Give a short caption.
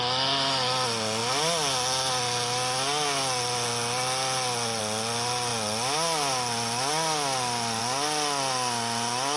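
Husqvarna chainsaw cutting through a large tualang log.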